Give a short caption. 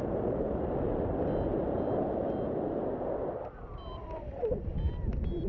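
Wind rushing over the microphone of a paraglider in flight, a loud, steady buffeting. Over it come two runs of quick high beeps from a paragliding variometer, the climb tone that signals rising air: the first early on.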